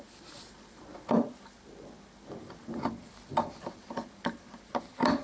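Utility knife blade picking and scraping at the wood around a snapped screw stub to clear it out: a run of irregular sharp clicks and short scrapes, the loudest about a second in and near the end.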